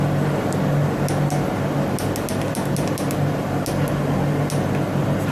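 About a dozen small, sharp clicks, several in a quick run near the middle, from an eGo-type e-cigarette battery being handled as its iClear 30 clearomizer is fitted.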